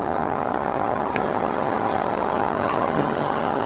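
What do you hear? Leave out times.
Steady interior noise of a Sotetsu 11000 series electric train car around a station departure.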